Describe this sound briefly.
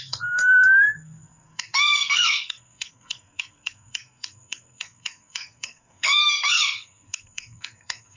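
Indian ringneck parakeets calling: a string of short, rising whistled notes, broken by a few harsh screeches.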